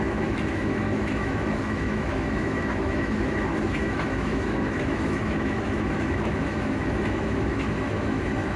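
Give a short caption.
Alstom electric train running, heard from inside the passenger carriage: a steady rumble of wheels on track under the hum of the traction equipment's cooling fans.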